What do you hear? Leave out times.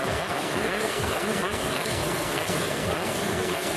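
Several 125cc two-stroke underbone racing motorcycles revving together, their engine notes rising and falling over one another.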